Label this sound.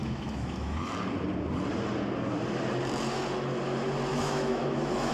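monster truck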